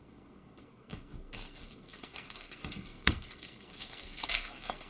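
Trading cards and their plastic pack wrappers and sleeves being handled: soft crinkling and small clicks, with one sharper click about three seconds in.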